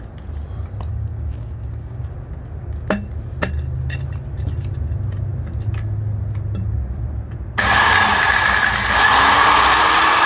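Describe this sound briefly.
Homemade core drill, an electric angle grinder turning a pipe core bit, cutting wet into concrete.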